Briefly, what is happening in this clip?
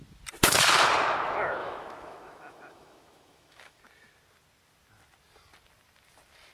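A reproduction .70 caliber matchlock musket firing: a light click.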